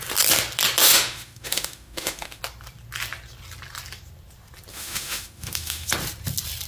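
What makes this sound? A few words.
plastic bag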